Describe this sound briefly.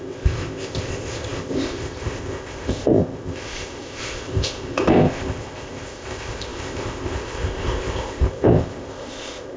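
Dough being worked on a wooden kitchen table: soft rubbing with about ten sharp, irregular knocks.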